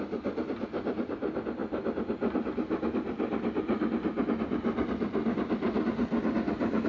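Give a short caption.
LSWR S15 4-6-0 steam locomotive No. 506 working a train under steam.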